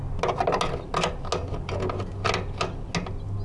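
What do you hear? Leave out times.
A series of sharp, irregular clicks, about a dozen in all, as an Allen wrench turns and is reset in the retaining screws of a reel mower's side cover.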